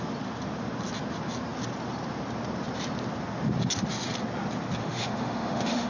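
Light metallic jingling of a dog's leash clip and collar as a German Shepherd walks on a leash, in scattered small clicks over a steady outdoor background hiss. A short louder sound comes about three and a half seconds in.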